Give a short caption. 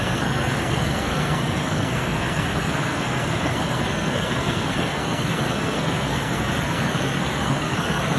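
Steady, even rushing noise without a break, with no goose calls or other distinct sounds standing out.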